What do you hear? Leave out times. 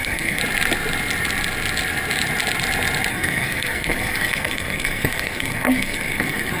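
Underwater ambience.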